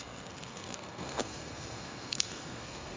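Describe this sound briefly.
Twigs burning in a small wood camp stove, crackling with scattered sharp pops over a steady hiss.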